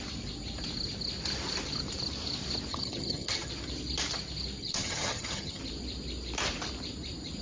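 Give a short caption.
Insects chirring steadily in a high, evenly pulsing band, with scattered sharp cracks and snaps from a person moving and working through dense undergrowth, some coming in quick runs of three.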